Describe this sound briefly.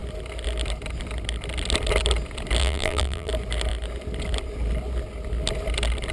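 Felt Edict Elite mountain bike ridden over a rough, muddy woodland track: wind rumbling on the action camera's microphone, tyre noise, and frequent clicks and rattles from the bike over bumps.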